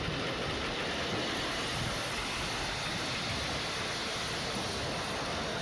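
O-gauge model train running past close by on the three-rail track: a steady, loud rumble of wheels and motors.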